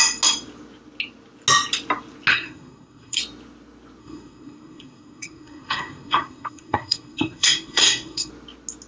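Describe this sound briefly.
A spoon clinking and scraping against a glass bowl of rice: a scattered series of short, sharp clinks with a little ring.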